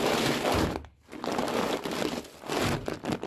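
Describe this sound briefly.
A plastic shopping bag and a bag of bird seed crinkling and rustling as they are handled and the seed bag is pulled out of the shopping bag. It comes in irregular stretches, with a few sharper, louder crackles.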